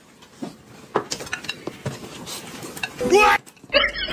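Chopsticks and dishes clinking lightly at a dinner table. About three seconds in comes a short, loud pitched glide, then a rapid run of chirping notes.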